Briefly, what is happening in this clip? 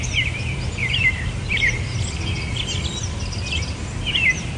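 A dense chorus of small birds chirping and twittering without a break, over a steady low background rumble.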